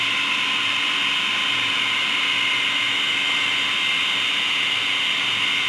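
Electric food processor running steadily, its blade chopping boneless chicken cubes with onion, garlic and spices into a fine mince.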